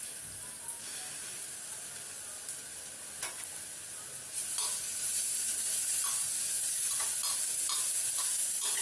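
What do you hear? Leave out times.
Chopped onions sizzling as they fry in oil in a pan.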